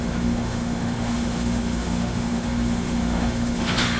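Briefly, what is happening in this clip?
Close chewing of a lettuce-wrapped bite of beef over a steady low mechanical hum.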